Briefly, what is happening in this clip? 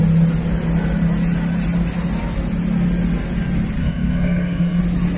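Hitachi excavator's diesel engine idling, a steady low drone.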